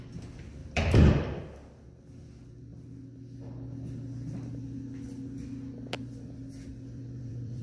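A closet door shut with a single loud thud about half a second in, followed by a steady low hum and a few faint clicks.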